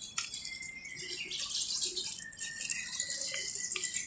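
Knife blade paring the rind off a raw jackfruit: a few faint soft cuts over a steady high hiss.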